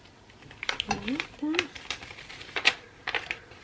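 Paper backing sheet crackling and crinkling as it is lifted and handled off freshly ironed iron-on vinyl, in irregular crisp clicks, with a brief hum of a voice about a second in.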